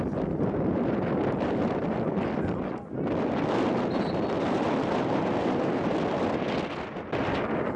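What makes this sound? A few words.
wind noise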